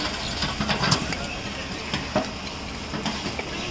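Hyundai tracked excavator's diesel engine running while its bucket knocks down a brick house wall, with scattered crashes and clatters of falling bricks and rubble, the loudest about a second in and again about two and a half seconds in.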